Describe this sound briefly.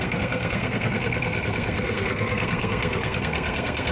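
Engine of a lift concrete mixer running steadily with a fast, even firing beat.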